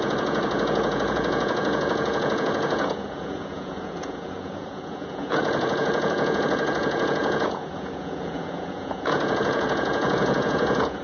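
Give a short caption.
Baby Lock Jubilant sewing machine stitching a double-folded hem.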